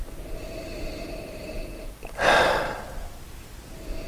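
A single sniff through the nose, about half a second long and a little past halfway, as a person noses whisky in a tasting glass.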